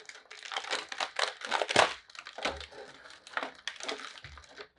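Clear plastic action-figure packaging crinkling and crackling as it is handled and pulled apart by hand, in an irregular run of crackles that is loudest about two seconds in.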